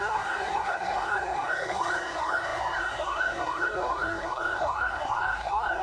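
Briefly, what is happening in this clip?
Several fire truck sirens sounding together, heard from inside a fire truck cab.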